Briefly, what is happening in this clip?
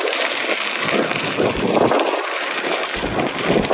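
Wind buffeting the microphone in uneven gusts, with low rumbling surges.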